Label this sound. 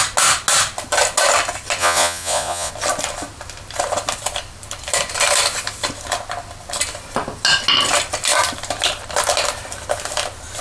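hammer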